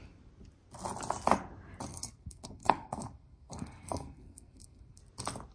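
Small pieces of jewelry clinking and clattering against each other as they are picked through by hand: a string of light, irregular clicks.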